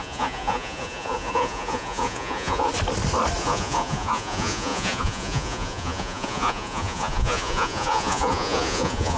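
Young Alaskan Malamute panting while running and playing, in short uneven breaths.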